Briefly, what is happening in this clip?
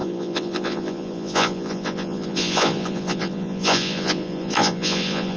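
Shovelling loose compost into a wheelbarrow: scattered light scrapes and knocks of the shovel.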